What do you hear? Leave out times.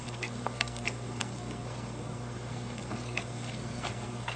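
Close-up eating sounds of a man chewing a mouthful of lo mein noodles: scattered soft wet mouth clicks and smacks. A steady low hum runs underneath.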